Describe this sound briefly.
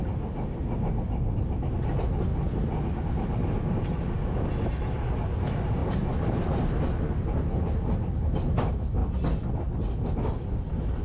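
1925 W2-class electric tram running along the track: a steady low rumble of wheels on rails, with occasional clicks.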